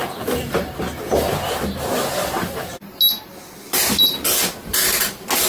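Hands rubbing along the underside of a treadmill belt, spreading liquid vaseline on the deck. Then the treadmill console beeps twice, about a second apart, and the belt starts, with a run of dull thumps about twice a second.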